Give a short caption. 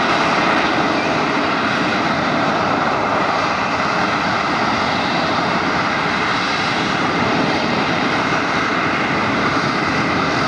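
Sea Harrier's Rolls-Royce Pegasus vectored-thrust turbofan running at high power to hold the jet in a hover. The jet noise is loud and steady, with a steady whine laid over it.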